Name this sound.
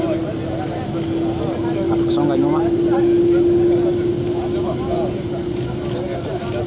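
aircraft engine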